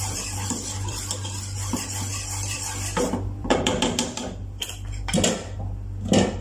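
A wooden spoon stirring and scraping a thick flour-and-sugar mixture in a cooking pot, kept going without pause so the mixture does not form lumps, with clusters of knocks and scrapes against the pot around the middle and near the end. A steady low hum runs underneath.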